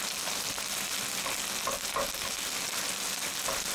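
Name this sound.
frying food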